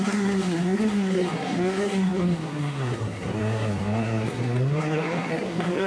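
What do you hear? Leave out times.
Rally car engines revving up and down through gear changes.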